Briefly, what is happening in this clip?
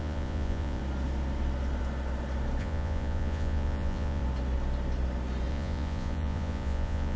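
A car's engine and tyre noise at low speed, picked up from inside the cabin by the dashcam microphone.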